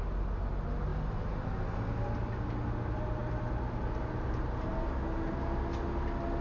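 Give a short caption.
Leyland Leopard bus's Leyland 680 diesel engine running under way.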